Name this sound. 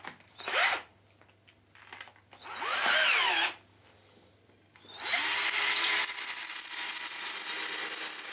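electric drill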